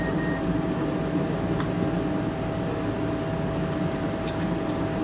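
Cabin noise inside a Boeing 777-300 taxiing after landing: a steady rumble of the engines at taxi power and the cabin air, with a constant whine through it and a couple of faint clicks.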